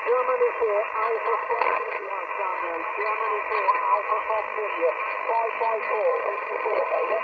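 A distant ham radio operator's voice received over single-sideband on the 40-metre band, coming from a portable QRP transceiver's speaker: thin, narrow-band speech over a steady hiss. It cuts off abruptly just before the end.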